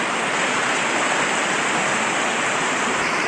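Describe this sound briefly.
Mountain creek rushing and splashing over rocks, a steady roar of water, running high after a month of heavy rain.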